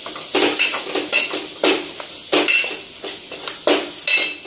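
Steel spoon scraping and clinking against a stainless steel pot in irregular strokes, about every half second, while stirring kolim (tiny salted shrimp) frying in masala and oil over a low flame. The oil sizzles softly underneath.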